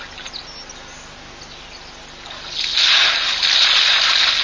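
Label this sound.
elephant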